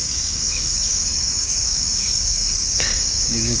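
Insects droning in one steady, unbroken, high-pitched chorus.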